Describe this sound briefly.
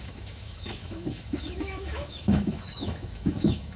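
Chickens clucking faintly and small birds giving short, repeated falling chirps.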